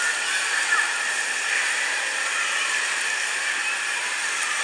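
Wave pool surf churning and splashing, a steady rushing hiss of moving water.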